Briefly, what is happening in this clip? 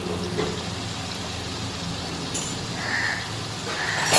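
Fish curry simmering in a wok with a faint, steady sizzle.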